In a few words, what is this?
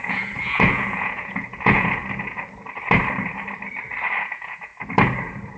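fireworks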